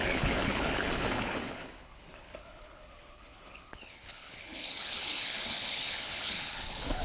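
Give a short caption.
Cooking and eating sounds in turn.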